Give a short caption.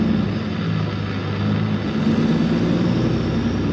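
Semi truck's diesel engine pulling a heavy load at low speed.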